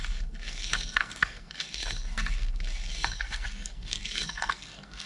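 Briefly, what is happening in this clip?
Wacaco Nanopresso hand espresso maker being pumped by hand.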